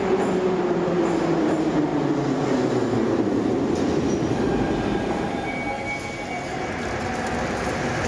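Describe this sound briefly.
Ezh3 metro train arriving at a station platform and braking to a stop.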